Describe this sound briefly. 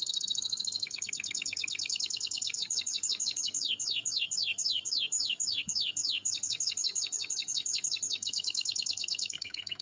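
Domestic canary singing: a run of high, rapid trilled phrases broken by short pauses.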